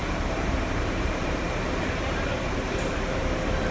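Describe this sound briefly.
Rail vehicle running through a tunnel.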